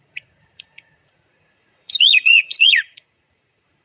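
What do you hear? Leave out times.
Orange-headed thrush (anis merah) singing: a few faint short chips.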